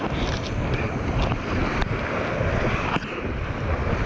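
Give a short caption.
Whitewater rapids rushing around a kayak, loud and steady, with frequent short splashes as waves and the paddle hit the water close to the microphone.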